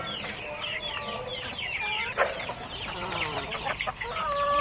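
Chickens clucking and chirping, with many short, high, falling chirps and a longer held call near the end.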